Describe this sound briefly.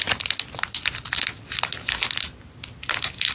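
A sealed plastic LEGO Minifigures blind bag crinkling in irregular crackles as fingers squeeze it to feel the parts inside, with a couple of brief pauses.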